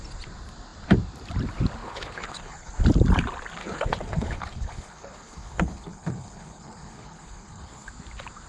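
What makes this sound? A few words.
kayak paddle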